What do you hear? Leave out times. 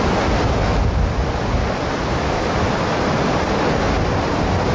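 Whitewater rapids rushing steadily.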